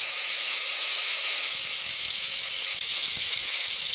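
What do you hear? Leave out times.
DeWalt angle grinder running with its abrasive disc against a steel pinion gear, grinding the metal.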